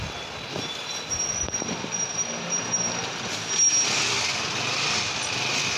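Street traffic: small motor vehicle engines running, with a thin high squeal lasting about two seconds near the middle and a louder hiss from about three and a half seconds in.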